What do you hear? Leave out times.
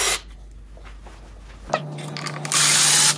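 Cordless drill-driver run in short bursts while backing out the screws that hold the phase wires and their retaining clip on an electric unicycle.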